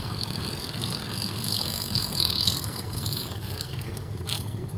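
Shimano Scorpion DC baitcasting reel cranked steadily, its gears whirring as a buzzbait is retrieved across the water surface.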